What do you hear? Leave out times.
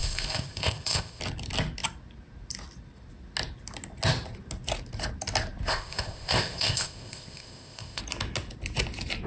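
A small screwdriver working the heatsink retaining screws out of a laptop motherboard: irregular light metal clicks and ticks from the bit and screws, with a few sharper clicks among them.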